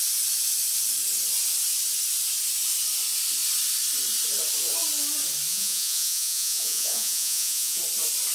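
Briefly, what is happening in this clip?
Mexican west coast rattlesnake rattling its tail in a continuous, steady high buzz, a defensive warning while it is being worked into a clear restraint tube.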